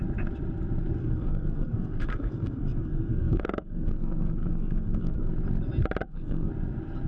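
Boeing 737 cockpit noise during the ground roll on the runway: a steady low rumble of the wheels and engines. Two short, loud sounds come about two and a half seconds apart.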